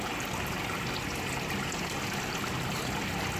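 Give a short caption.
Water trickling steadily into an aquaponics fish tank, with a couple of faint clicks.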